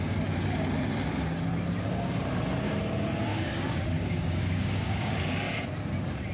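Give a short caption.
Several dirt-track race cars running laps together, their engines rising and falling in pitch as they accelerate down the straights and lift for the turns.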